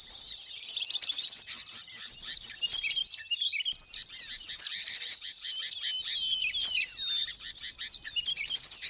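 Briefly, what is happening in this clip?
Cinereous tit (gelatik batu) calls played as a bird-trapping lure: dense, rapid, overlapping chirps and chattering, high-pitched.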